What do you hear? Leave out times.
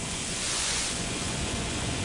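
Electric motor and propeller of a Mini Skywalker FPV foam plane spinning up.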